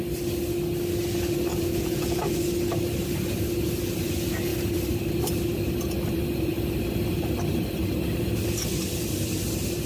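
A steady mechanical hum with one constant tone over a low rumble, broken by a few faint clicks.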